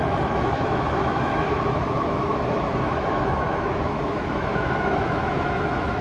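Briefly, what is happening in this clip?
Cabin noise of a Kawasaki Nippon Sharyo C751B metro train running.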